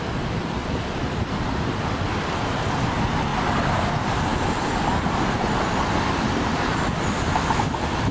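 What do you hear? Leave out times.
City street traffic noise with wind rumbling on the microphone.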